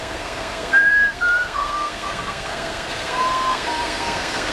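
A person whistling a short phrase of clear notes that step downward in pitch, starting about a second in, over a steady faint hum.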